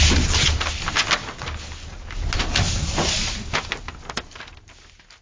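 Scattered rustles, clicks and light knocks of people moving about a meeting room after adjournment, over a low steady hum. The sound cuts off abruptly to dead silence about five seconds in.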